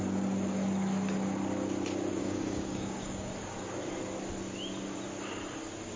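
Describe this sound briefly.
Summer woodland ambience: a steady high drone of insects, with a low hum underneath that changes abruptly several times.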